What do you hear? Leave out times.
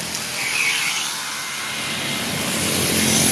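Road traffic, mostly motorcycles, passing close by, their engines swelling and fading as each goes past.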